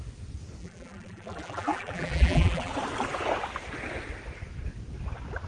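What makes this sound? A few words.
waves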